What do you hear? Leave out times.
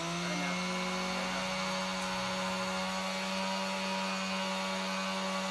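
Small 100 V, 130 W electric detail sander running free.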